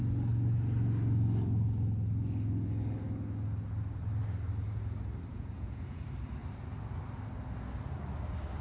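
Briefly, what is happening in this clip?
Distant rumble of a SpaceX Falcon Heavy rocket in powered ascent.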